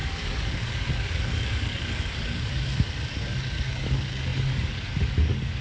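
Outdoor city night ambience: a steady low rumble with an even hiss above it and irregular low thumps.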